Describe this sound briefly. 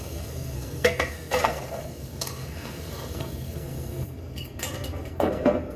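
Steel slotted spoon and ladle scraping and clinking against an aluminium kadai, lifting fried potato fingers out of the oil and scooping some of the oil off. Now and then a scrape squeaks, rising in pitch.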